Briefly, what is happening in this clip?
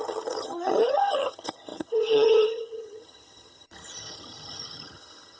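A person's voice making monster sounds for toy figures: a long held screech first.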